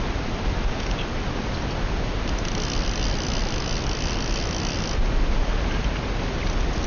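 A fly reel's ratchet drag buzzing as the spool turns for about two and a half seconds, starting a little under three seconds in, over a steady low rumble.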